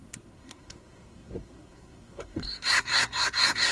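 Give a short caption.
DeWalt 20V cordless drill driving screws into the armrest lid.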